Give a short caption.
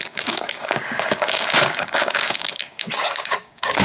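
Wrapped hockey card packs crinkling and rustling as they are handled and pulled out of the cardboard box.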